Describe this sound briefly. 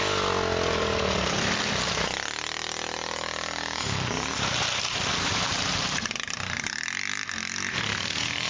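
Small off-road engines of a dirt bike and quad bikes revving up and down, the pitch rising and falling as the throttle opens and closes and changing abruptly a few times.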